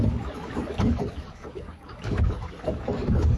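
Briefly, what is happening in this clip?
Wind buffeting the microphone in uneven gusts, with sea water lapping around a small open boat.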